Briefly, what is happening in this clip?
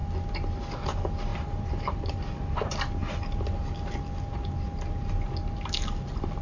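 A person chewing a mouthful of bacon cheeseburger close to the microphone, with small wet mouth clicks and smacks scattered throughout. Under it run a steady low hum and a faint constant whine.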